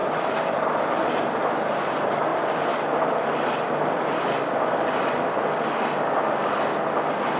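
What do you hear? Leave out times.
Packing machine's vibratory feeder running.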